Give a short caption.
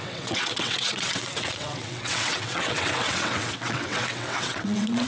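Hands rummaging in a cardboard box of plastic-wrapped toiletries: continuous crinkling and rustling of plastic and cardboard with small clicks and knocks, over a steady low hum.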